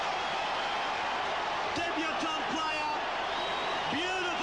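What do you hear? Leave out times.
Large stadium crowd, a steady loud din of many voices shouting and chanting at once.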